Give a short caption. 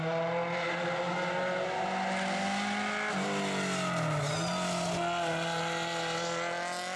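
Hill-climb race cars' engines revving hard through hairpin bends, the pitch climbing and falling again and again with throttle lifts and gear changes, with tyre squeal as the cars slide through the turns.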